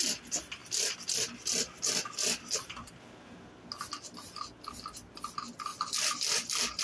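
Quick, even scratchy strokes close to the microphone, about three a second, with a pause of about a second near the middle.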